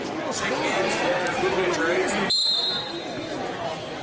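Spectators chattering in a gymnasium. About two and a half seconds in comes a short high whistle blast, the referee's whistle starting the wrestling bout.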